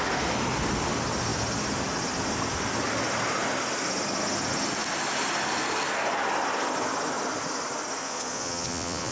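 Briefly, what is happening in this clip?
Road traffic: cars driving past one after another.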